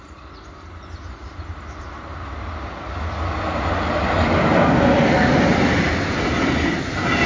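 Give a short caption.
Freight train approaching and passing.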